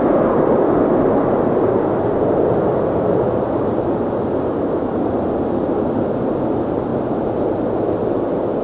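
Jet engine roar from an Airbus A350's Rolls-Royce Trent XWB engines, a steady rushing rumble that slowly fades over the first few seconds as the airliner moves away, then levels off.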